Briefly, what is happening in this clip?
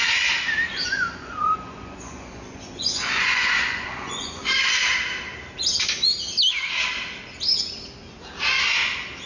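African grey parrot squawking.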